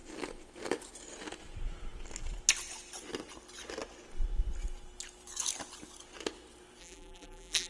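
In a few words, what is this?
ice chewing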